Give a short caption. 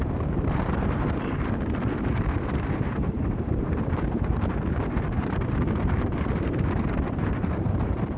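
Wind buffeting the microphone of a moving vehicle: a loud, steady rush heaviest in the low end, with no break.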